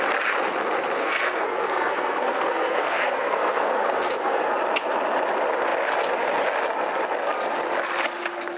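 Skateboard wheels rolling over rough asphalt: a steady, loud rolling noise, with a few sharp clacks of the board along the way.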